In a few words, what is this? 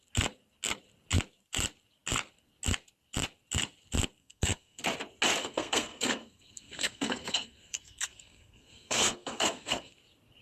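taps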